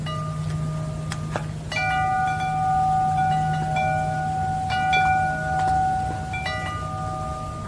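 Metal-tube wind chime swaying in the wind, its tubes struck at irregular intervals of a second or two and ringing with several clear overlapping tones that hold and slowly fade. A faint low steady hum lies underneath.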